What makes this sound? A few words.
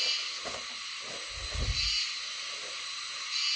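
insects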